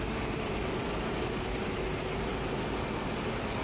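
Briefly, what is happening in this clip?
Steady vehicle engine noise with a constant hiss over it, unchanging throughout, broken only by a couple of faint ticks.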